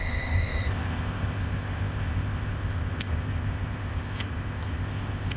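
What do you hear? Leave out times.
Audi RS3's turbocharged five-cylinder engine idling steadily. A few light clicks and one short beep are heard over it.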